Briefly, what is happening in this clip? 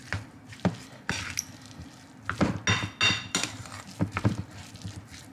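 A plastic rice paddle stirring and folding cooked rice in a ceramic bowl: irregular taps and scrapes of the paddle against the bowl, with soft squishing of the sticky rice.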